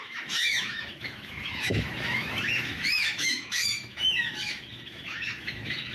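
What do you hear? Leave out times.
Java sparrows chirping, many short rising-and-falling calls overlapping throughout.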